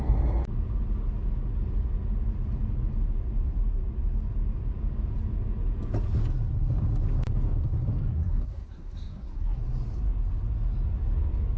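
Steady low rumble of a small car's engine and tyres, heard from inside the cabin, with two sharp clicks: one about halfway through and one near the end.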